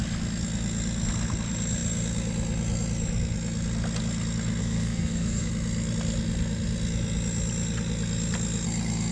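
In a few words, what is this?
motor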